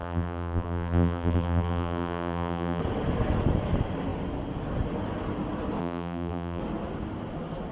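Street traffic: a motor vehicle running close by, with gusty low rumbles in the first half that settle into a steadier engine hum.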